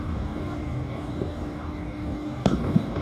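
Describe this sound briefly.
Fireworks shells bursting.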